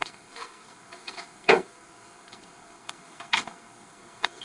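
A few scattered light clicks and knocks of handling, the loudest about two seconds in, with a faint high whine starting near the end.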